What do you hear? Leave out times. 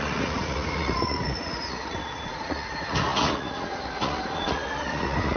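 A Caterpillar 992C wheel loader working, with a heavy engine rumble and thin high squeals that drift slowly in pitch.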